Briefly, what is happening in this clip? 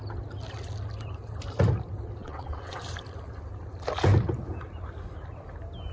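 Canoe paddle strokes from the canoe being filmed in.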